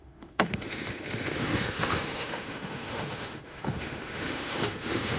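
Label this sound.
tent fabric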